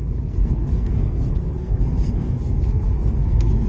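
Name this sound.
car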